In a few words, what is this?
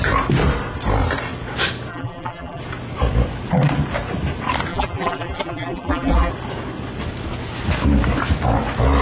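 dogs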